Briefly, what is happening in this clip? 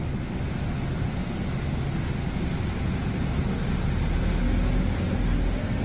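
Scania K280UB bus's engine and ZF automatic gearbox under way.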